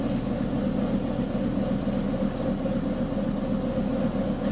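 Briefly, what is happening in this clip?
Diesel shunting locomotive engine running steadily, heard from the cab while the locomotive creeps along the yard track.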